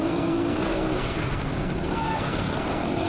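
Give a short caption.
Dirt bike engine running steadily while riding along a rough dirt road, under a loud low rumble of wind and road noise, with the engine note rising and falling slightly as the throttle changes.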